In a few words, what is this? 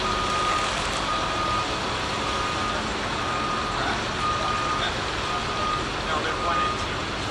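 reversing alarm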